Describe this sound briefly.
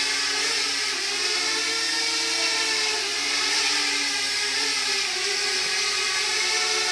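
Parrot Bebop quadcopter's propellers whirring steadily as it hovers close by, the pitch wavering up and down as the motors adjust its position.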